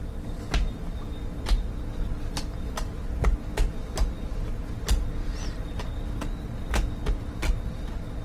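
Stiff, glossy Panini Prizm football trading cards being flicked through one by one in the hand, each card snapping off the stack with a sharp click, at an irregular pace of roughly one or two a second.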